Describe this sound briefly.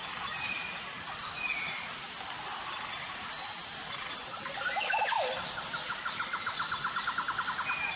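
Outdoor nature ambience: birds chirping and calling, with several short rattling trills, over a steady high-pitched insect chorus.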